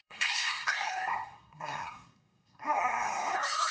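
Puppies howling and growling in drawn-out cries that waver in pitch, ending in a loud, high, strained cry.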